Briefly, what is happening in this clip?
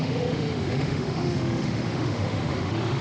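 A field of dirt-track stock cars racing at speed, several engines revving together.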